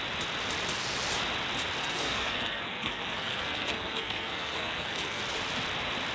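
Steady shortwave static hiss from an AM broadcast signal on 5995 kHz, received on an SDRplay RSPdx software-defined radio with a fair signal; the station's audio is faint beneath the noise.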